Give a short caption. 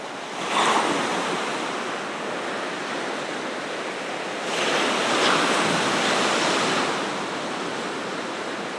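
Ocean surf breaking on a shore.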